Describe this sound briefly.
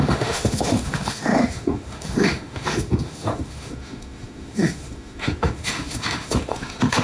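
Six-week-old Cavalier King Charles Spaniel puppies playing with their mother dog: quiet dog noises and scuffling that come in short, irregular bursts.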